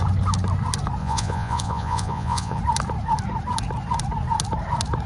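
Jump rope slapping the ground in a steady rhythm, about two and a half sharp slaps a second, with a faint, quicker high chirping running alongside.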